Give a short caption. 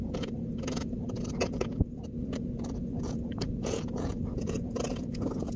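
Pencil lead scratching on paper, sped up into a dense run of quick scratches and ticks, with a few louder clicks and taps scattered through and a steady low hum underneath.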